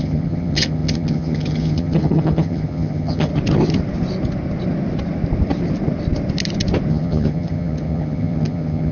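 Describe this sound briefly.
Small parts being handled and fitted by hand on a workbench: scattered clicks and clinks of screws, bearings and 3D-printed ABS plastic pieces being picked up, set down and pressed together, over a low steady hum.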